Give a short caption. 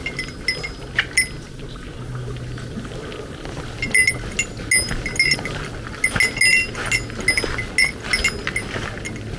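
Small metal bear bell on a walking hiker's pack, jingling in short uneven clusters with the steps.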